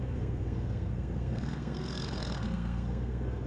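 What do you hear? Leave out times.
Heavily loaded log truck's engine running steadily as it crawls along a rutted dirt track, heard from close behind. A high ringing comes and goes several times over the top.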